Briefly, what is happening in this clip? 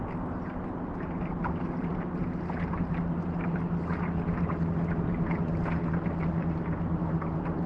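Hobie Lynx kayak under way on a lake: water washing steadily along the hull.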